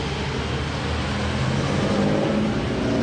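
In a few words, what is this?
vehicle engine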